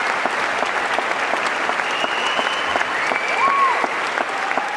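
Audience applauding, a dense patter of hand claps, with a few whistles rising above it.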